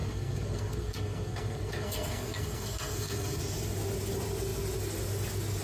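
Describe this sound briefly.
Pots cooking on lit gas-stove burners, with a steady low hiss and hum, and occasional clinks of metal pots, lids and a kettle being handled.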